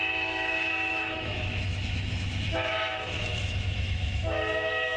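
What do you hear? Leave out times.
Intermodal freight train rolling past with a steady low rumble and wheel noise, while a locomotive's multi-note air horn sounds the grade-crossing signal: a long blast, a short one and a long one.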